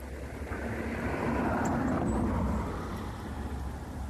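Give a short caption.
A car passes by.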